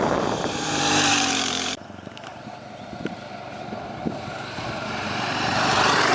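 Dual-sport motorcycle engines. For about two seconds an engine drops slightly in pitch. After a sudden cut, a motorcycle rides toward the microphone, growing louder until it passes close near the end.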